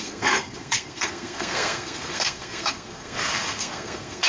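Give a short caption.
Cookware and utensils being handled at a camp stove: pots and cutlery clinking and knocking in scattered sharp clicks.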